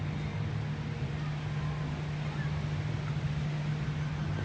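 Low, steady engine drone from a large ship, with a few faint bird chirps.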